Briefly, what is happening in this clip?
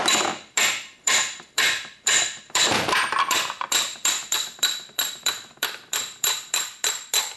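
Hammer driving a punch against the countershaft of an early Borg-Warner T10 four-speed transmission.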